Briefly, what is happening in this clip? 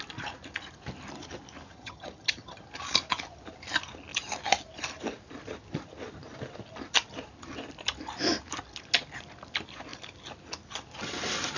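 Close-up eating sounds of crispy pork belly (crispy liempo) and rice eaten by hand: repeated sharp crunches and wet chewing and smacking.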